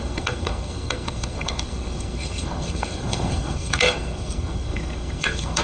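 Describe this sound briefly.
Scattered light metallic clicks and taps of a Phillips screwdriver and screw against a steel hard-drive cage as a screw is driven into the side of a hard drive.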